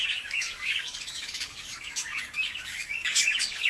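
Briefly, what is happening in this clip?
A flock of caged small parrots, budgerigars among them, chirping and chattering continuously.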